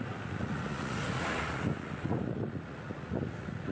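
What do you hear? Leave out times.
Steady rumble of a car's engine and tyres on the road, heard from inside the cabin while driving, with a few brief louder swells.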